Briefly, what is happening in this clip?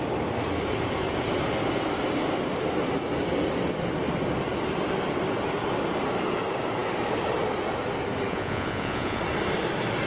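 Freight train of double-deck car-transporter wagons rolling past close by, a steady loud rumble of wheels on the rails.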